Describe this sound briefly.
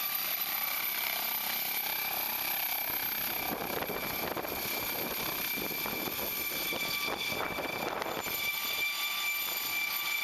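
MD Explorer twin-turbine helicopter running on the ground with a steady high turbine whine under the rotor noise.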